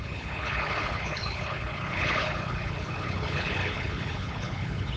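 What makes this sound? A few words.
outdoor ambience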